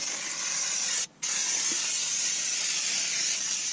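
Aerosol can of engine degreaser spraying in long hisses, nearly empty, with a short break about a second in and stopping just before the end.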